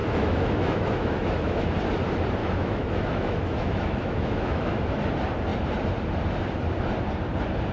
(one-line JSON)
{"title": "Manhattan Bridge, Brooklyn, NY, USA - Under the Williamsburg Bridge", "date": "2018-02-14 13:23:00", "description": "Under the Williamsburg Bridge. NYC\nzoom h6", "latitude": "40.70", "longitude": "-73.99", "altitude": "1", "timezone": "America/New_York"}